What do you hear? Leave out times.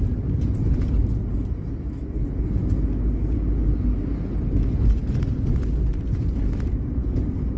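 Steady low rumble of a vehicle driving along a road, tyre and engine noise, with scattered faint clicks and knocks.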